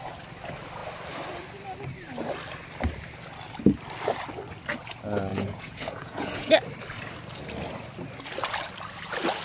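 Wading in shallow seawater beside a beached outrigger boat: scattered light splashes and knocks, with brief laughter near the start.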